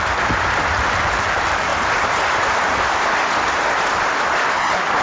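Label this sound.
audience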